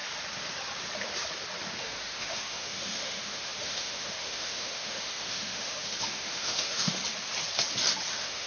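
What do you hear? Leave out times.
Shallow forest stream running over stones, a steady trickling rush of water.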